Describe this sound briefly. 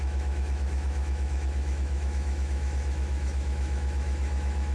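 Engine of a 2.5-tonne ride-on compactor roller running steadily while compacting a gravel path, with a deep, fast, even pulsing.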